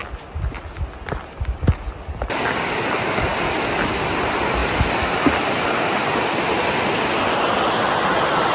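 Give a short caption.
A few soft low thumps.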